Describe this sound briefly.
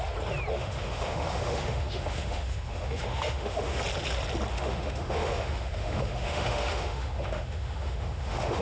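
African elephants splashing and sloshing water in a waterhole as a calf swims and wallows among the adults.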